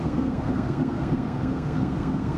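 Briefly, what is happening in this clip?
Diesel engine of a push boat running steadily under power, with its propeller churning the water in the lock chamber. A loud, even drone that does not change.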